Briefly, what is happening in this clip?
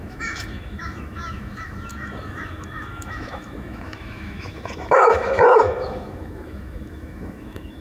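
Adult yellow Labrador retriever barking.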